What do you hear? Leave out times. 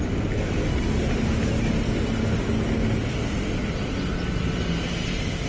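Steady city traffic rumble from a busy road.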